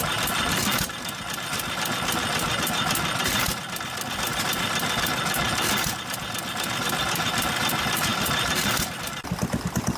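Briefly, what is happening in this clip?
Antique stationary gas engines running.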